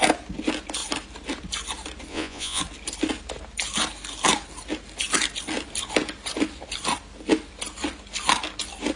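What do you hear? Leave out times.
Close-miked crunching of crushed ice being bitten and chewed, a fast, continuous run of sharp crunches.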